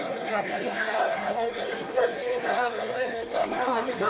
owinomarket, Kampala, Uganda - owino in
people selling used clothes from all over the world for 2000 ugandashilling, recorded with a zoom h2